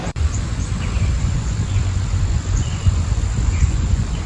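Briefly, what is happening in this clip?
Outdoor ambience: gusty wind rumbling on the microphone, with birds chirping now and then.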